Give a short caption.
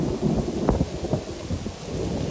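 Heavy rain falling steadily, with thunder rumbling.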